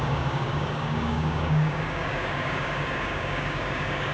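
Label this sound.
thunder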